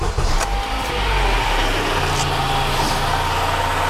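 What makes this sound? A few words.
car engine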